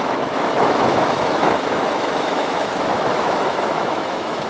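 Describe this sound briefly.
Dirt bike engine running under way, heard with wind rush on a helmet-mounted camera.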